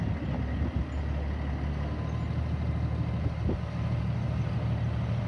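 A semi-truck tractor's diesel engine runs with a steady low drone as the unloaded tractor drives slowly across a gravel yard.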